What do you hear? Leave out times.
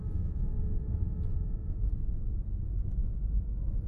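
Airbus A320 cabin noise during touchdown and landing roll: a loud, steady rumble of the airframe and IAE V2500 turbofans with a faint steady whine.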